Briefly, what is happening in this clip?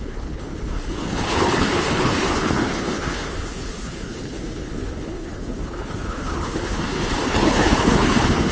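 Small sea waves breaking and washing up a beach, swelling and receding in about four surges.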